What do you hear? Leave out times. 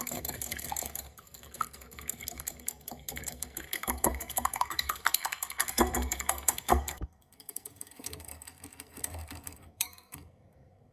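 Eggs cracked one by one with sharp taps on the shell, dropping into a glass bowl.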